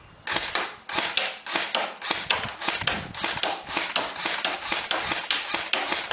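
ASG G36C (Jing Gong) electric airsoft rifle firing a string of shots, about four or five a second and unevenly spaced, starting about half a second in and lasting about six seconds. It is running on a battery run down from a day's use, so the shooting is not very consistent.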